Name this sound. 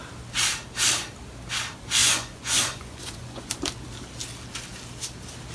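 blowing through straw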